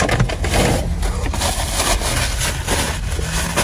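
Close-up eating noises: chewing and mouth clicks mixed with the small crackles of a paper food wrapper being handled.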